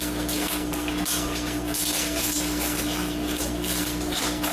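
Scattered clicks, scrapes and rustles of a fish shipping box's packaging being worked open with a kitchen knife, with one sharper knock about a second in. A steady low hum runs underneath.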